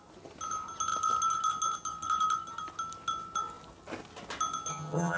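A metal livestock bell clinks and rings repeatedly amid a flock of sheep and goats. Near the end one of the animals gives a loud bleat.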